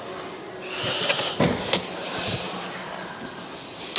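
Light handling and movement noise with two sharp clicks, about a second and a half and two seconds in.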